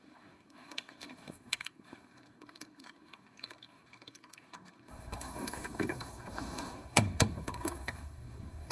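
A 3/8-inch ratchet clicks in short strokes as it snugs down a steering rack mounting bolt, giving a run of faint quick clicks. Near the end come a few sharper clicks as a torque wrench brings the bolt to its 24 Nm setting.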